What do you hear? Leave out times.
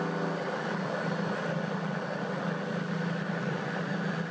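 Paramotor engine and propeller running steadily in flight, a constant droning note with dense wind and air rush over it.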